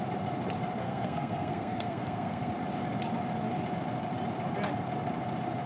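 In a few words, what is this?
fire engine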